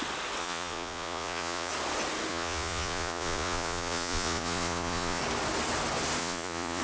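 Wind and sea rushing past a sailboat under way, with wind buffeting the microphone. A steady low hum joins in about two and a half seconds in.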